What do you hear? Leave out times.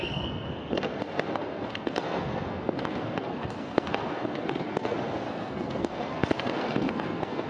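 Street fireworks.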